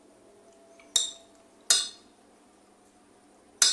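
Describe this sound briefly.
Steel spoon clinking and scraping against a stainless steel pressure cooker as boiled chicken pieces are lifted out. There are five separate short metallic clinks, each with a brief ring.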